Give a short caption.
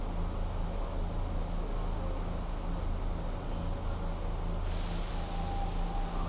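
A SEPTA light-rail trolley standing in an underground station with its equipment running, a dense steady rumble.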